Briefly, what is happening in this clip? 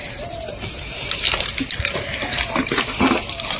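Close eating sounds: fingers working wet rice soaked in water on a steel plate, with chewing and lip smacks, making irregular sharp clicks and wet smacks.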